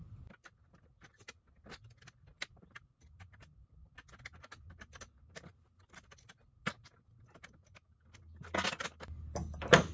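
Small metal clicks and clinks of a caster's bolt and nut being tightened onto a steel retractable lift bracket with a small flat wrench, mostly faint and irregular, with a sharper click about seven seconds in and a louder metallic clatter near the end.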